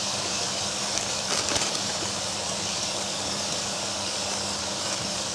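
Sliced strips with onions and garlic sizzling steadily as they fry in oil in a deep pan, with a faint steady hum under it.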